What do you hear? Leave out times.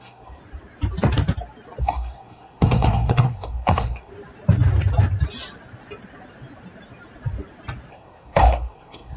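Typing on a computer keyboard in short runs of quick key clicks.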